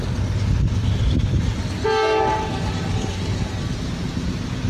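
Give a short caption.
Distant diesel freight locomotives working under throttle, a steady low rumble.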